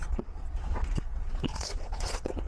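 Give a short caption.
Crispy deep-fried pork knuckle (crispy pata) skin crunching and crackling as it is bitten, chewed and pulled apart by hand, in many short irregular crunches.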